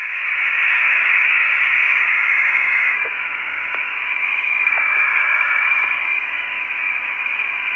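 Radio static from the Apollo 17 air-to-ground voice link: a steady, thin hiss with a faint steady tone under it and a few soft clicks. The open channel carries no voice yet.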